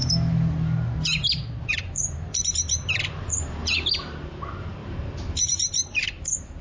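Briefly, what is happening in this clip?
Orange-headed thrush singing.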